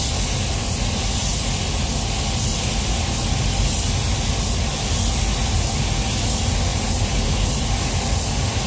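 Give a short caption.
Compressed-air spray gun hissing steadily while spraying base coat, over a steady low rumble.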